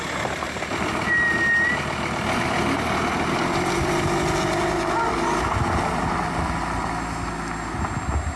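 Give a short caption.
Volkswagen Transporter T5 pickup's 2.5 TDI five-cylinder turbodiesel driving slowly, with its tyres on gravel.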